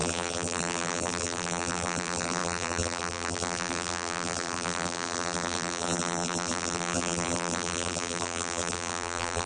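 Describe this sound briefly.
Steady rushing of a waterfall and cascading creek water over rocks, picked up on a phone microphone.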